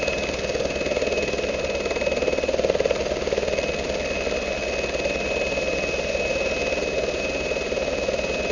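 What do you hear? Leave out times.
Turbine helicopter idling on the ground with its main rotor turning: a steady turbine whine over a fast, even chop of the rotor blades.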